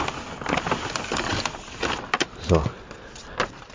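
Handling noise inside a car: rustling and a few short, sharp clicks as a gauge pod and its loose wiring are moved about.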